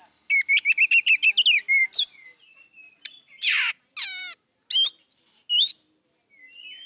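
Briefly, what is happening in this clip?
Male Oriental magpie-robin singing loudly in separate phrases: clear whistled notes mixed with fast rattling runs of repeated notes, with short pauses between phrases.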